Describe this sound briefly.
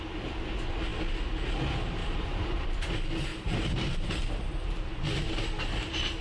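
Running noise of a moving passenger train heard from inside the car, with a freight train of intermodal container cars passing close on the next track: steady rumble with wheels clicking over rail joints and a steady hum underneath.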